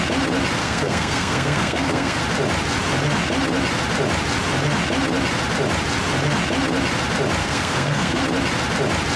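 Heavy rain falling steadily, with a low regular pulse about twice a second underneath.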